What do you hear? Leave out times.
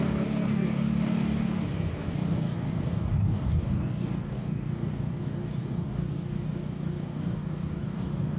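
A motor vehicle engine running nearby, swelling as vehicles pass.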